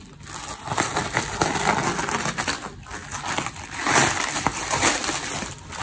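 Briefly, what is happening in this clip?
Clear plastic stretch wrap being pulled and peeled off a parcel by hand, crinkling and crackling in uneven swells.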